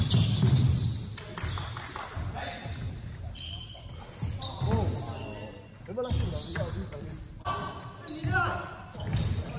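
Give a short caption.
A basketball bouncing repeatedly on a hardwood gym floor during a pickup game, a run of short thuds, with indistinct players' voices in a large indoor hall.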